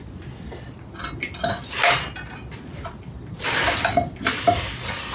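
Clinks and knocks of metal tools and floor-pump parts being handled, with one sharp clack about two seconds in and a busier rattle about three and a half seconds in.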